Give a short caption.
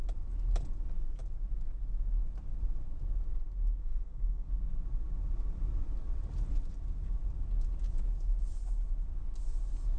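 Car driving along a rough, patched country road, with a steady low rumble of tyres and engine.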